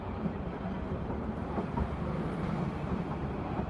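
Passenger train running, a steady low rumble and rattle of the moving carriages.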